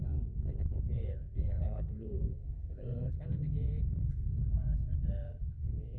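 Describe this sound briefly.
Steady low rumble of a car being driven, heard from inside the cabin, with voices talking on and off over it.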